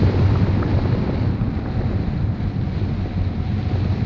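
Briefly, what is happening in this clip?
Wind buffeting the camera microphone in paraglider flight: a steady, deep rush.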